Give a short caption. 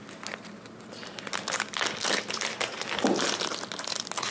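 Clear plastic bag crinkling as a silver round is pulled out of it by hand.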